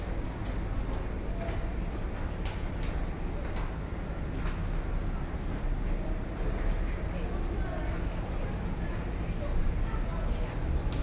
Taoyuan Station - Underpass
walking in the Underpass, Zoom H4n + Soundman OKM II